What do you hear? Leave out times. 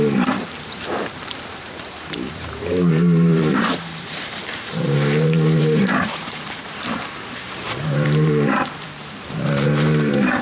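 Bazadaise cattle mooing.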